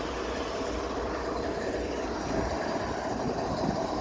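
GE ES44C4 diesel locomotive idling while parked, a steady low rumble.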